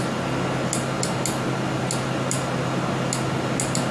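Computer mouse buttons clicking, about ten sharp clicks at irregular spacing, some in quick pairs, over a steady low hum.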